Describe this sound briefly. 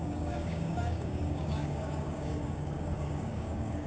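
Steady low rumble of outdoor background noise with faint, indistinct voices in the distance.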